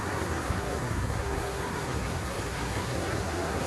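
A sportfishing boat's engines running steadily underway: a constant low drone under an even rush of wind and water from the wake.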